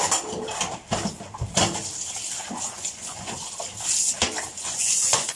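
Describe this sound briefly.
Dishes and pots being washed by hand in a kitchen sink, knocking and clattering irregularly.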